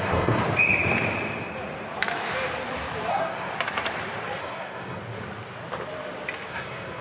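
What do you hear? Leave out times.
Ice hockey game sounds: sharp knocks of sticks and puck on ice and boards, skates, and players' voices calling out.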